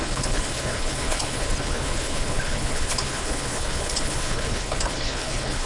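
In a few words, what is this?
clicking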